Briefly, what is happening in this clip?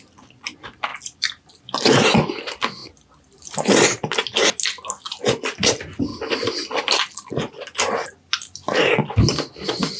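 A person eating close to the microphone, mukbang-style: chewing and biting noises in irregular bursts with short gaps between them.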